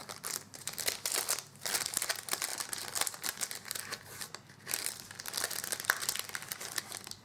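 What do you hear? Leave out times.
Plastic packet of a sabiki lure rig crinkling and crackling as it is opened and handled, with some tearing.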